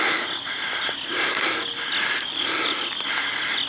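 Insects chirping in a steady chorus: a high, even buzz that pulses softly about twice a second.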